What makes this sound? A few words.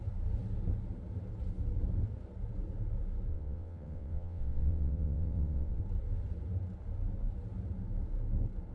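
ship engine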